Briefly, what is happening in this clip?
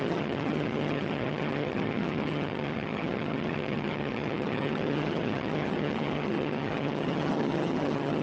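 Steady wind rush buffeting the microphone over the drone of a Harley-Davidson cruiser and its tyres at highway speed.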